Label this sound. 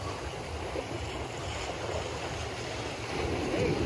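ocean surf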